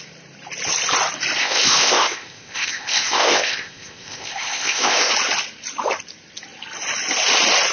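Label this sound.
lake waves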